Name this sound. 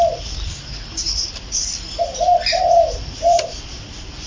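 dove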